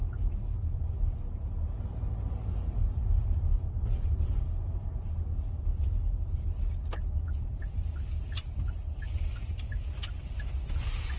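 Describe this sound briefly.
Car cabin sound while driving in town.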